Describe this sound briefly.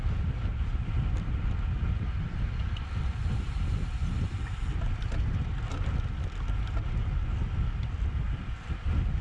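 Steady wind rumble buffeting a camera microphone on a moving road bike, with a faint steady whine running underneath.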